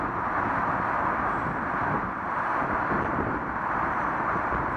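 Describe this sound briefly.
Bicycle tyres rolling slowly over a loose gravel track, a steady crunching hiss.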